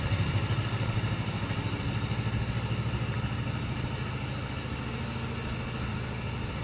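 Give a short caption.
A 1955 John Deere 40S tractor's two-cylinder engine running steadily as the tractor is driven, with even firing pulses.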